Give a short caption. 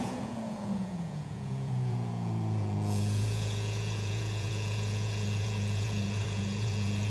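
Lamborghini Aventador's V12 firing up with a sharp flare of revs that falls back to a steady idle.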